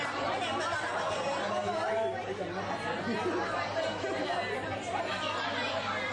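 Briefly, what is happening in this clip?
Speech and chatter: a woman talking into a handheld microphone, with other people talking in the room.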